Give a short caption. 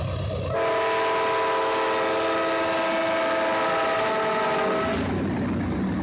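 Freight cars rolling past with steady wheel rumble and clatter on the rails.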